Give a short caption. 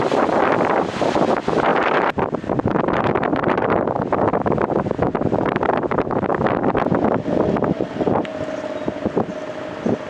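Strong wind buffeting the camera microphone, with sea waves breaking on the shore. The noise changes abruptly several times where the shots change.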